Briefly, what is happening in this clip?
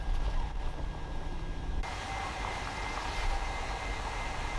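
A motor running steadily with a low rumble.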